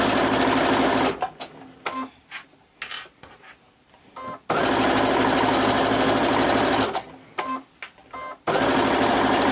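Electric sewing machine stitching through layered cotton patchwork in three runs of a couple of seconds each. It stops twice in between, with faint clicks, while the stocking is turned at its curves and corners.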